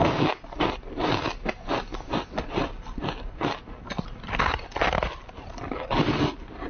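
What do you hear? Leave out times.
Close-miked crunching and chewing of refrozen ice chunks dusted with buckwheat powder: a dense, irregular run of crisp crunches as the ice is bitten and broken between the teeth.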